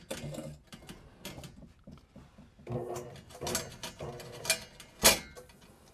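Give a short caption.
Power drain auger run in short bursts: the motor spins the drum while the steel snake cable clicks, rattles and rubs as it is worked against a clog in the drain line. The loudest sounds are sharp, irregular cable knocks.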